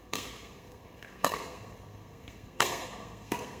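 Badminton racket striking shuttlecocks in a drill: sharp, cracking hits a little over a second apart, three loud and two softer, each with a short ring in a large hall.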